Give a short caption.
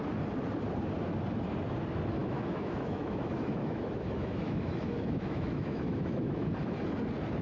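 A train's cars rolling past, a steady loud rumble of steel wheels on rail with clickety-clack.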